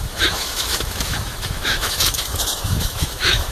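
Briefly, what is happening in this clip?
Yorkshire terriers playing in snow.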